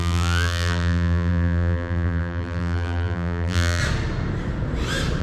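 A crow cawing: short harsh calls about a second apart, starting about three and a half seconds in, over a steady low rumble. A brief rising whine comes about half a second in.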